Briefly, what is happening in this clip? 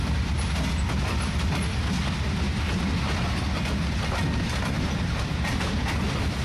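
Freight train cars rolling past close by on jointed rail. A steady heavy rumble is broken by the clickety-clack of steel wheels striking the rail joints.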